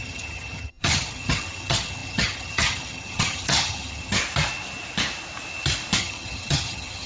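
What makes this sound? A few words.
knocks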